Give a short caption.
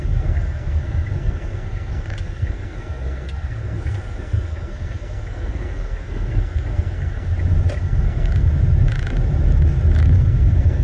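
Car driving slowly along a street, heard from inside the cabin: a steady low rumble of road and engine noise, with a few light clicks and rattles.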